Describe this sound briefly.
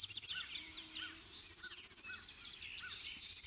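Chipping sparrow.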